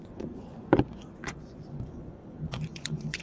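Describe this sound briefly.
Trading-card packs and cards being handled: a couple of sharp clicks.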